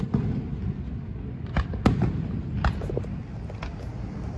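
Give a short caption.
Fireworks display.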